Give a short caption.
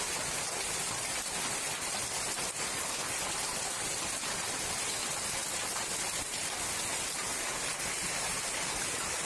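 Hailstorm with heavy rain falling on wet ground.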